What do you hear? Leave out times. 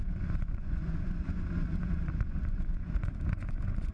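Polaris 900 side-by-side running steadily while driving along a dirt track, a continuous low drone of engine and road noise with no sharp events.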